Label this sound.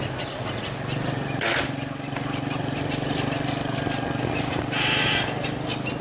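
air rifle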